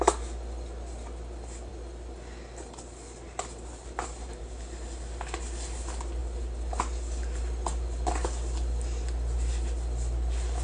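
Fingers mixing flour-and-baby-oil moon sand in a small plastic tub: soft rustling with scattered clicks and taps on the plastic, the sharpest near the start, over a steady low hum.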